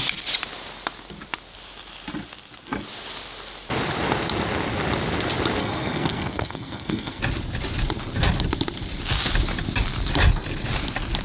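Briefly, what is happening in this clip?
Beef striploin sizzling on a charcoal grill.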